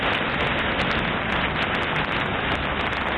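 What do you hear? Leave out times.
Loud, steady rushing of muddy floodwater running across the street pavement.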